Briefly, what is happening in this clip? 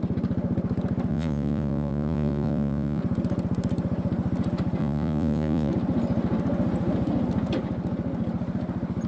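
Small engine of a ride-on miniature train running steadily as the train rolls along its track, with scattered clicks and knocks from the wheels and the loaded gondola car.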